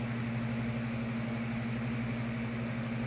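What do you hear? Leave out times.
A steady low hum that does not change.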